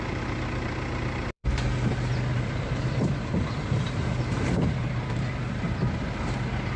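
A truck idling with a steady low hum, with a few sharp knocks about three and four and a half seconds in as frozen mackerel are handled in the refrigerated box. The sound cuts out for a moment just after two seconds.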